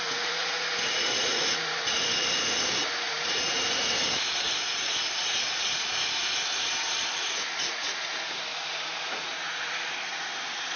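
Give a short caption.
A DeWalt cordless drill boring holes through steel, its motor whine steady.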